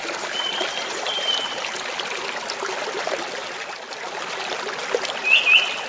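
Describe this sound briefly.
Fast-flowing river water rushing over rocks in a steady wash.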